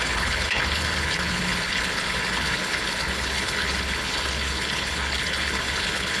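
Steady quiet sizzle from a stainless steel pan of onion, grated carrot and water cooking over medium-high heat, with one sharp click about half a second in.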